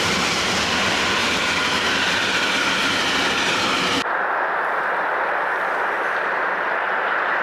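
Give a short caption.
Steam-hauled passenger train passing close, the coaches' wheels clattering over the rail joints.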